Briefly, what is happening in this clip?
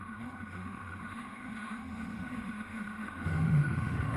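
Rallycross car engines running on the starting grid, heard close up from a bonnet-mounted camera: a deep, loud engine sound whose note rises and falls.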